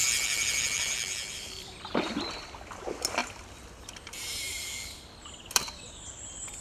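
Water splashing as a large hooked rainbow trout is brought into the landing net: a loud splash at the start that fades over about two seconds, then a few knocks and a shorter splash later on.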